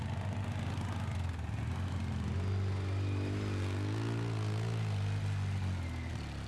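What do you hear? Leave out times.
Off-road vehicle engines running: a steady low engine drone throughout.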